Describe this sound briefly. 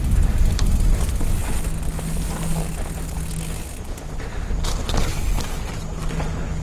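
Mountain bike rolling fast down a dirt forest singletrack, heard from a camera mounted on the bike: a continuous low rumble of the tyres over the ground.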